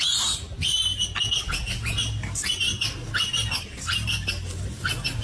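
Short, high-pitched animal calls, repeated again and again, with a louder run at the start. A low steady hum runs underneath.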